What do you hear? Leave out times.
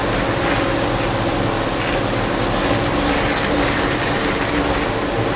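Steady hum of running industrial machinery in a machine shop, holding several constant tones over a noisy whir.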